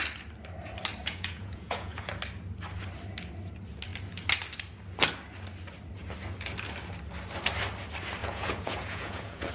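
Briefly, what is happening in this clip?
Collapsed frame of a lightweight pack-away camping chair being handled and packed into its fabric carry bag: continuous rustling of the fabric with irregular clicks and light knocks from the poles.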